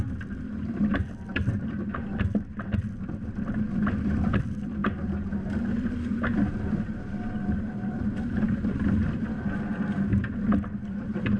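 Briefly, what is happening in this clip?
Windrider Rave trimaran under sail, heard from on board: water rushing and splashing along the hull, with a steady low hum and frequent sharp taps and knocks.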